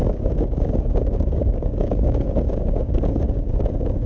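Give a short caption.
Honda VTX1300C V-twin cruiser riding along at steady speed: a continuous low engine and exhaust rumble mixed with wind rush on the microphone.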